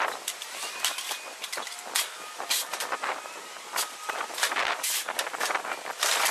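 A busy run of irregular sharp knocks and clatter, several a second, with no steady engine note under it.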